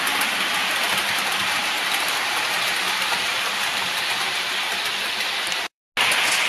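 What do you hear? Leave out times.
OO gauge model trains running on the layout: a steady rushing hiss of wheels rolling over the track.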